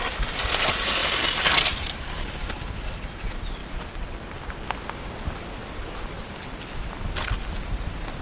levada east from Camacha - wilted branch
a wilted branch floating down the levada dragging garbage. as it passed under a concrete footbridge every few seconds it made a scratching sound.